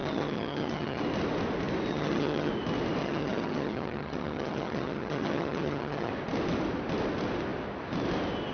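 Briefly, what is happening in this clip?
Dense New Year fireworks and firecrackers going off all over a city, a continuous din of bangs and crackling.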